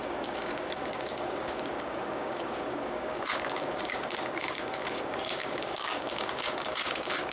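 Foil Pokémon booster pack wrapper crinkling and crackling in the hands, in quick irregular crackles from about three and a half seconds in; before that, softer rustling of cards being handled.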